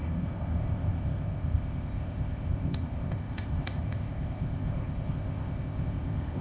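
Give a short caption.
Fingers flicking a glass test tube of iodine dissolving in cyclohexane.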